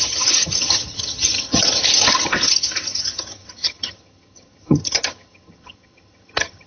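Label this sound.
rustling vegetation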